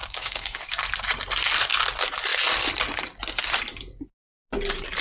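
Foil trading-card pack wrapper crinkling and tearing as it is worked open by hand, in quick dense crackles. The audio drops out completely for a moment about four seconds in.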